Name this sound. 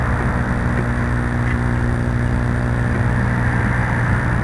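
hum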